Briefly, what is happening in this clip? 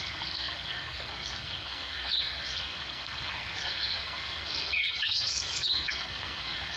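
Outdoor wildlife ambience.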